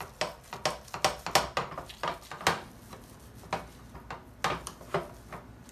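Potato masher pressing down into cooked chickpeas in a metal pot, a short knock on each stroke as it hits the pan bottom, about two to three a second at first, then fewer and further apart.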